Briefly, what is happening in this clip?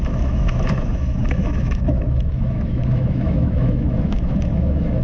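Mountain bike ridden at race pace, heard from a GoPro: a loud, steady rumble of wind and tyres on the trail, with frequent sharp clicks and rattles from the bike over bumps.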